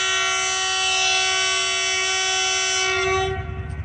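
Train horn sounding one long steady blast, starting suddenly and lasting about three and a half seconds before cutting off.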